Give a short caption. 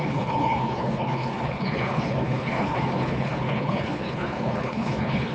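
Inside a Kawasaki Heavy Industries C151 metro train running at speed: a steady rumble of wheels on the rails and running gear, with a thin high tone that comes and goes several times.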